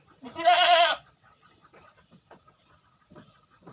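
A goat bleats once, a single wavering, quavering call lasting under a second, about half a second in.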